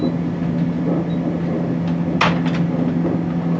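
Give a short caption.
Steady drone of a Chiltern Railways Class 168 diesel multiple unit heard from inside the carriage, its underfloor diesel engine giving a constant low hum.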